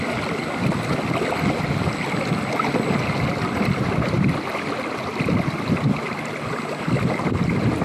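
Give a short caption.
Wind buffeting the microphone in irregular gusts over a steady rush of wind and small waves, with a faint steady high whine underneath.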